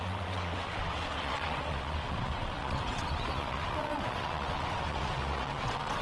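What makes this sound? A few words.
engine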